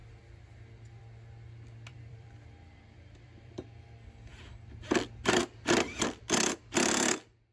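Cordless impact wrench hammering a mower-deck blade spindle bolt in about six short, loud bursts, over a low steady hum.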